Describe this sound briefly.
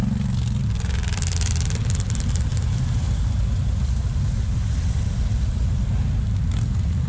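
Steady low rumble of a long column of motorcycles riding past on a multi-lane road, mixed with car traffic.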